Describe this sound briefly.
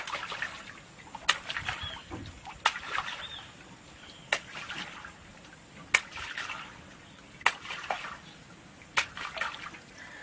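Crocodiles lunging at fish bait in shallow muddy water.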